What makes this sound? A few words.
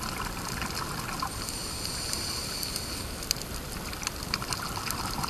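scuba bubbles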